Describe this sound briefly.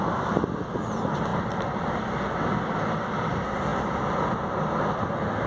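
Road noise heard inside a moving car.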